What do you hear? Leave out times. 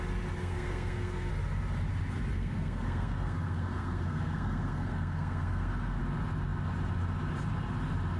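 Passenger ferry's engines running steadily under way.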